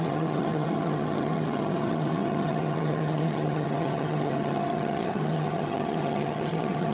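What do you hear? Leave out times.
Vintage crawler bulldozers working, their twin Detroit Diesel engines running steadily under load, the pitch rising and falling several times as they rev.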